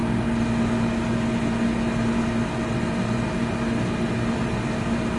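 Steady background hum with hiss: a constant low drone of room and machine noise, with no distinct events.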